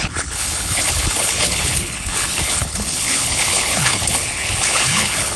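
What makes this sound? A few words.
dry leaves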